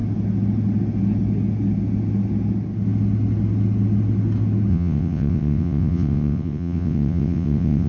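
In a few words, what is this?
vehicle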